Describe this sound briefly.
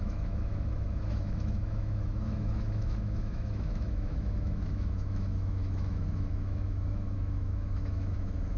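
Suzuki Jimny 4x4's engine running steadily while driving, a low drone whose pitch drifts a little.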